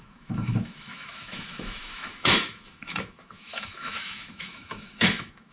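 Blue one-handed bar clamps being worked on a wooden chair frame. A dull knock comes about half a second in, then two sharp clicks about three seconds apart, with small ticks of handling between them.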